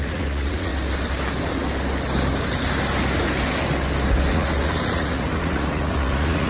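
Steady rush of wind and water on a moving sailing yacht, over the low, even drone of its inboard engine running under way.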